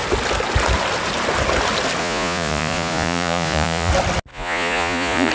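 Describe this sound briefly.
Shallow stream running over stones, a steady rushing.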